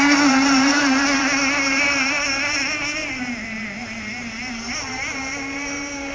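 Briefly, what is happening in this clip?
Small 3.5 cc two-stroke nitro engine of a radio-controlled boat running at high revs: a high, buzzing whine whose pitch wavers as the boat runs across the water.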